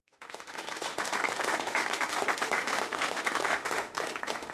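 Audience applauding: a burst of clapping that swells up within the first second after a brief silence, holds steady, and begins to fade near the end.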